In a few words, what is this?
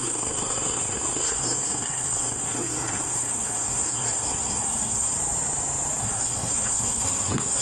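motorcycle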